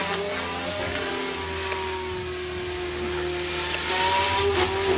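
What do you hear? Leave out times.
Electric Goblin 500 RC helicopter in 3D flight.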